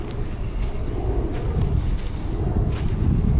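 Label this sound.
footsteps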